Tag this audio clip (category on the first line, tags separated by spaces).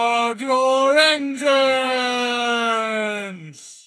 Speech > Solo speech
man yelling race voice male